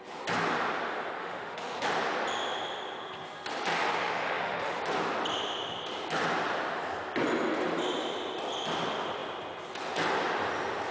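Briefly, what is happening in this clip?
Squash rally.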